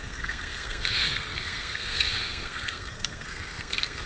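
Double-bladed paddle of a racing kayak stroking through calm river water, the blades swishing in and dripping, with two louder swishes about a second apart and a few small splashes and drips.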